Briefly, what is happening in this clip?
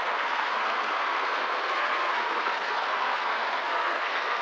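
Shallow mountain stream rushing and splashing over rocks in a small riffle close by, a steady even hiss.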